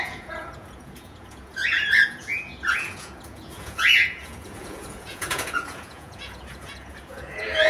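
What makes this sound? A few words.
cockatiel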